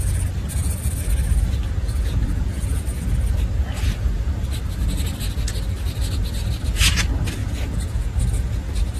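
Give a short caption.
Coloured pencil scratching faintly on paper as a page is shaded in small strokes, over a low steady hum.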